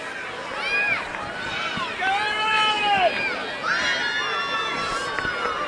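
Distant shouting voices: several short, high-pitched shouted calls, with one longer drawn-out call about one and a half seconds in, over faint background crowd noise.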